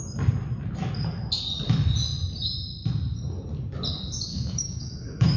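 A basketball bouncing on a gym floor during play, in irregular thuds, with sneakers squeaking sharply on the court several times.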